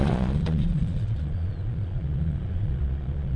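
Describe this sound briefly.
Suzuki Grand Vitara running toward the microphone on a gravel road, heard as a low rumble with a wavering engine note.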